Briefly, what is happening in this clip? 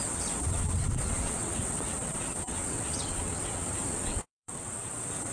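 Summer cicadas droning in one steady, high-pitched chorus.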